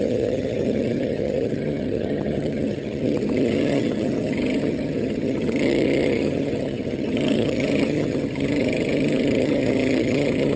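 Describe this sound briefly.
Enduro dirt bike engine running as it is ridden off-road, its pitch rising and falling with the throttle. A few sharp knocks come through over rough ground.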